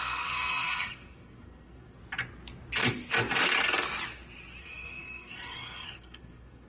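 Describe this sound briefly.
Power drill running in three short bursts, each a high steady whine that ends abruptly, preceded by a few sharp clicks.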